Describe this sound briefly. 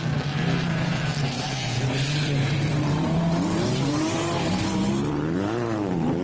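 Autocross hatchback race cars' engines, an Opel Corsa among them, running hard on a dirt track.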